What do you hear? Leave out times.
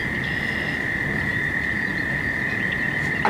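A dense chorus of frogs calling, heard as one continuous high trilling drone with no breaks.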